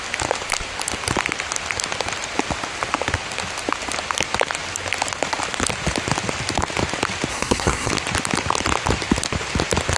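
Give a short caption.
Heavy rain falling, a dense, steady patter of close drop hits.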